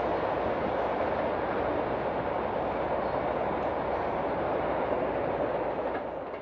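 Steady rolling noise of a freight train on the rails, fading out near the end.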